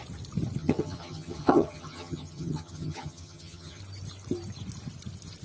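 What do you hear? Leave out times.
Water poured from a metal pot splashes irregularly over a sheep's head and trotters on rocks.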